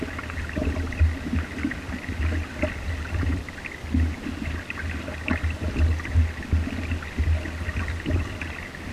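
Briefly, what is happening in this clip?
Inflatable dinghy moving slowly across calm water: low splashing and gurgling along the hull with irregular knocks and bumps, and no engine running.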